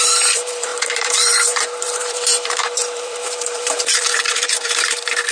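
Plastic rear cover of an LG 27MP58VQ monitor being pried off its clips: irregular snaps, clicks and plastic scraping, over a faint steady hum.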